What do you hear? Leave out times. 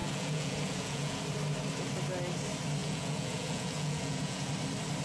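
Shrimp frying in butter and soy sauce in a metal pan: a steady sizzle over a low steady hum.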